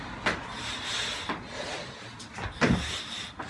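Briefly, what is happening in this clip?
Burpees.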